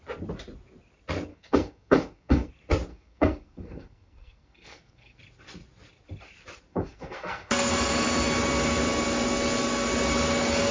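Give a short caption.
A run of light clicks and knocks.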